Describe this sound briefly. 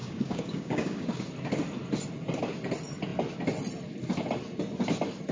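Indian Railways passenger coaches rolling past close by, their wheels clattering over the rail joints in a continuous clickety-clack over a low rumble.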